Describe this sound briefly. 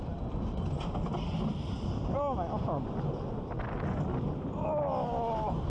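Roller coaster ride heard from on board: steady wind and track rumble, with riders' voices yelping and calling out over it several times.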